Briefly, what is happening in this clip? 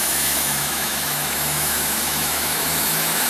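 Class 221 Super Voyager diesel-electric multiple unit pulling out, its underfloor diesel engines running under power as a steady drone with a hiss over it.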